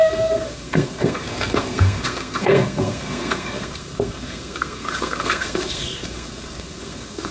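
Light taps, pats and rustles of a kitten pouncing on and pawing at the fabric cover of a cat toy, with one sharper knock about two and a half seconds in.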